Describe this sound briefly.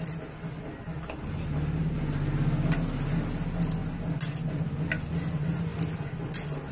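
A wooden rolling pin rolling maida dough out flat on a round board: a steady low rumble of the pin going back and forth.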